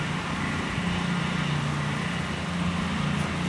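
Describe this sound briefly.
Pilatus PC-12's single turboprop engine and propeller running as the aircraft rolls out on the runway after landing: a steady droning hum with a low propeller tone that wavers slightly.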